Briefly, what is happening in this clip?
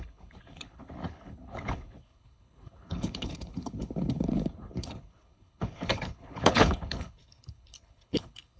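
Toy trains being handled and set down one after another: an irregular run of clicks, clacks and small rattles as the pieces knock against each other and the ledge.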